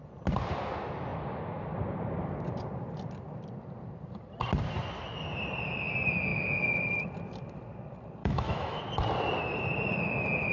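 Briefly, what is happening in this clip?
Aerial firework shells bursting one after another.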